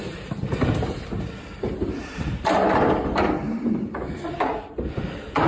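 Slow, uneven footsteps on stone with echoing thuds, two of them heavier: one about two and a half seconds in and one near the end.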